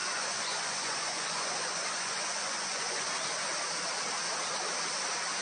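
Steady, even outdoor background hiss, strongest in the high range, with no distinct events.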